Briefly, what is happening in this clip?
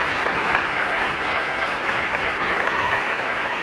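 An audience applauding steadily, an even clapping that keeps on without a break.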